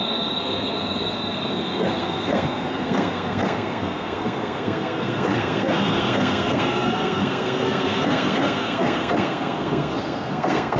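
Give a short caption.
London Northwestern Railway Class 350 Desiro electric multiple unit pulling away from the platform.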